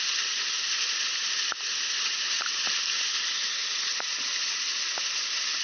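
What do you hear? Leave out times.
Stormwater outfall pipe gushing into a creek swollen by heavy rain: a steady rushing of water with scattered faint ticks.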